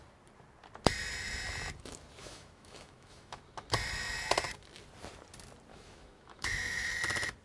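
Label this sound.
electric screwdriver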